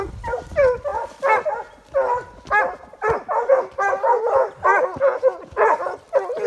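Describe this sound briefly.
A pack of Porcelaine hounds giving tongue, baying on a scent trail.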